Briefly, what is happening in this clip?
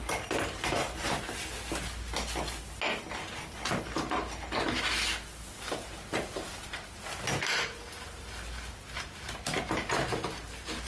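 Scattered metal clicks and knocks as a dirt bike's rear wheel and axle are worked into the swingarm.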